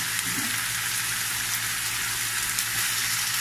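Kimchi sauce sizzling steadily in a frying pan on the stove, over a steady low hum.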